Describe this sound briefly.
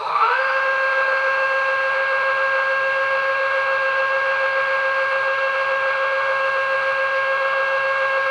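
Electric motor and propeller of an underwater scooter (diver propulsion vehicle) whining underwater.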